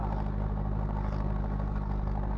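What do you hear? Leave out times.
A vehicle's engine running steadily under way, heard from inside the cab as a constant low drone, with a voice faintly heard over it at times.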